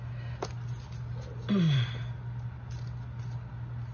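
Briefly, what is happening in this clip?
A steady low hum with a faint click.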